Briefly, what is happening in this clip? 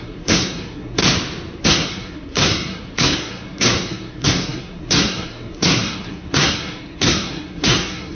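Giant air-insulated Van de Graaff generator throwing spark discharges, artificial lightning bolts striking a car tire.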